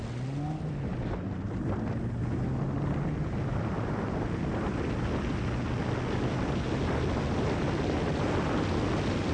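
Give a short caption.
Lotus Elise driving, heard from a front-mounted onboard camera: a steady engine note under tyre noise on wet tarmac and wind on the microphone.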